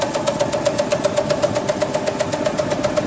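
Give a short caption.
Gallus EM 510 slitter rewinder running: a steady mechanical hum with several held tones.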